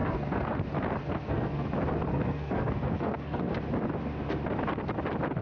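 Wind buffeting the microphone on a speed boat under way, over the steady running of the boat's engine.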